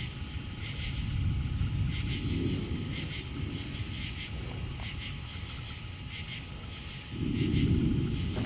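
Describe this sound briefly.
Distant thunder rumbling.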